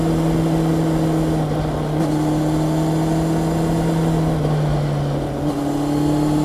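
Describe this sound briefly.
Honda CB650R inline-four engine running on the move.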